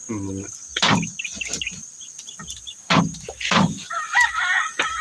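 A knife chopping grilled chicken on a wooden board: three sharp chops, with chickens clucking near the end.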